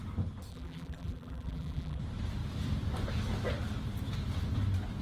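A steady low rumble that grows slightly louder over the few seconds, with a couple of faint clicks.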